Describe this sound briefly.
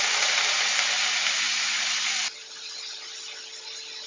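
Cumin seeds and diced potatoes frying in hot oil in a pan.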